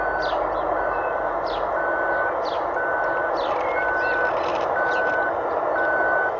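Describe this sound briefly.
Radio-controlled scale construction machine's sound module playing a diesel engine running with a reversing alarm beeping steadily and evenly.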